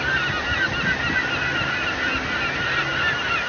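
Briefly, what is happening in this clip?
A large flock of birds calling continuously: many overlapping short, high, honking calls with no break.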